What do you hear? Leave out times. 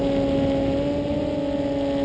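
Motor and propeller of an FPV radio-controlled plane heard from its onboard camera, a steady drone over heavy wind rush. The pitch creeps up slowly.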